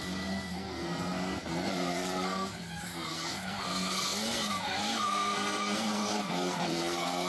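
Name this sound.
drift car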